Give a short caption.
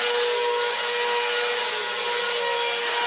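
Upright vacuum cleaner running steadily: a constant motor whine over a loud rush of air as it is pushed over a rug and a wood floor.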